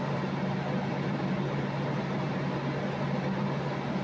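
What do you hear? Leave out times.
Steady machine hum: a constant low drone over an even hiss, with no change through the stretch.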